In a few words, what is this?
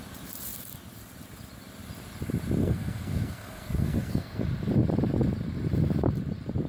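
wind noise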